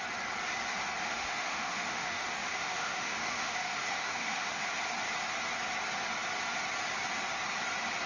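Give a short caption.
LNER A4 class steam locomotive No. 4498 standing with steam hissing steadily from it, with a steady whine mixed into the hiss throughout.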